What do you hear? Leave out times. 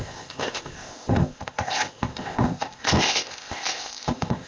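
Cardboard trading-card boxes being handled on a tabletop: a run of knocks and taps as a sealed 2015 Topps Supreme box is taken from the stack and set down.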